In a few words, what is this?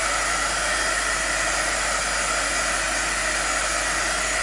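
heat gun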